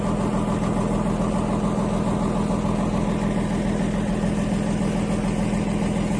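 Slipway winch engine idling, a steady drone that holds one speed throughout.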